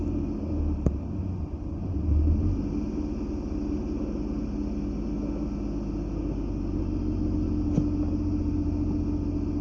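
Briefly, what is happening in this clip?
Steady low rumble with a droning hum, and a few short sharp clicks.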